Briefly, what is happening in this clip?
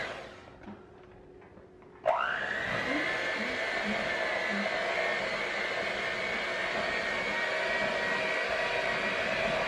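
Electric hand mixer beating cake batter in a bowl.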